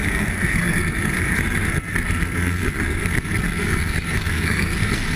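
Snowmobile engine running at racing speed with a steady, rough rumble, with crackling from the skis on the ice.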